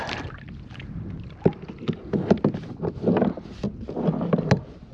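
Water splashing and sloshing beside a plastic sit-on-top kayak as a freshly netted pike is held in a landing net at its side. Several sharp knocks on the hull come in among the splashes, the clearest about one and a half seconds in and again near the end.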